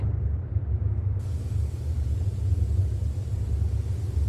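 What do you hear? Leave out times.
Steady low rumble of a paint booth's ventilation running.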